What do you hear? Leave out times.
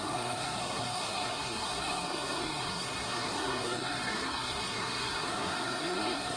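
Steady hum of a Cincinnati 175FMX8 CNC hydraulic press brake's hydraulic pump and motor running idle, with several held whine tones that swell and fade slightly.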